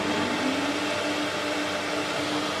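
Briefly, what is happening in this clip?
CNC router cutting a wooden panel: a steady spindle whine over the hiss and rasp of the cut.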